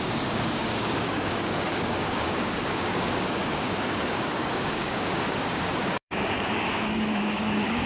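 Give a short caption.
Fast river rapids rushing loudly and steadily, with a bus engine running faintly underneath as the bus fords the river.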